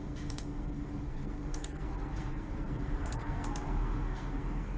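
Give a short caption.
Scattered, irregular clicks of a computer mouse, over a steady low hum.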